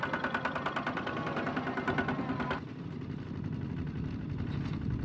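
Single-cylinder diesel engine of a Kubota two-wheel walking tractor pulling a trailer, running close by with a fast, even knocking beat. About two and a half seconds in it cuts abruptly to a lower, smoother rumble of several such tractors driving away.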